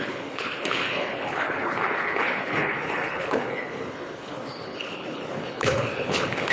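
Table tennis ball clicks: a couple of light taps early, then a sharp crack about five and a half seconds in as the ball is struck on the serve, followed by quicker clicks of the rally, all over a quiet hall murmur.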